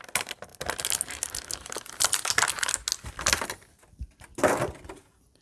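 Crinkling plastic packaging and quick clicks of hard plastic as a small toy gun accessory is worked free by hand, with a louder rustle about a second before the end.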